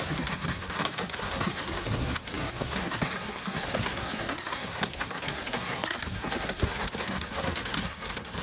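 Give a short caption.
Heavy rain mixed with hail pelting down on open desert ground, a dense steady hiss throughout.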